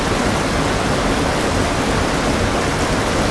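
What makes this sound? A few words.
rain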